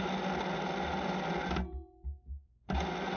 Super 8 camera LONG filming
This is a Bell & Howell super 8 camera firing with the camera open so the motor is exposed.
film, film-camera, cinema